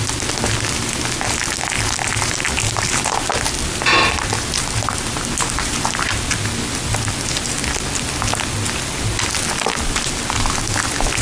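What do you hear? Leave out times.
Bar soap and thick lather being worked by hand in an aluminium foil pan: faint wet crackling and popping of the foam with many scattered small clicks.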